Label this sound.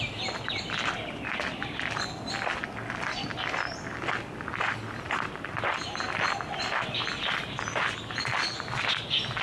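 footsteps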